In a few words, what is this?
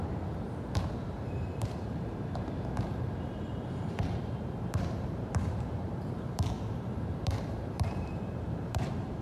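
impacts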